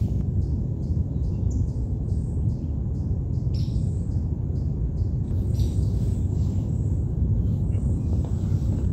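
Summer woodland ambience: insects chirping in a steady pulse, about twice a second, over a constant low rumble, with a couple of short bird chirps about three and a half and five and a half seconds in.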